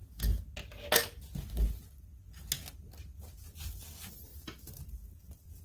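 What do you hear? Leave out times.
Small plastic toy accessories clicking and tapping as they are handled and unfolded.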